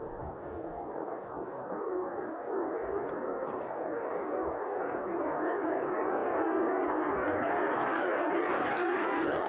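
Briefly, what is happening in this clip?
Mitsubishi F-2A fighter's single General Electric F110 turbofan at takeoff power.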